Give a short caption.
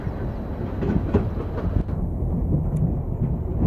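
Wheeled excavator's diesel engine running while it works, compacting topsoil on the embankment slope.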